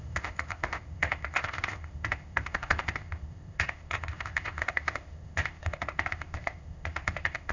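Computer keyboard typing: runs of rapid keystrokes broken by short pauses, about half a dozen runs.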